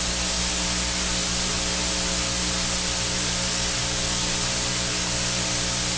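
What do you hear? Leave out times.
Steady hiss with a low electrical hum from the recording's noise floor.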